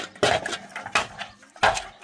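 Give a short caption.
Irregular clatter of hard objects being handled, knocks and clinks.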